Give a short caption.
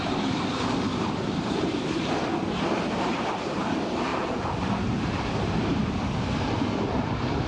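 The four F118 turbofan jet engines of a B-2 Spirit stealth bomber on a low pass with landing gear extended.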